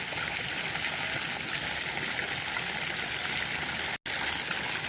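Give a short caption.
Steady rush of running water, as from a small stream or flowing trickle.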